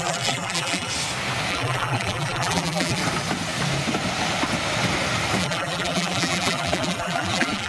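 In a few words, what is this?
steam train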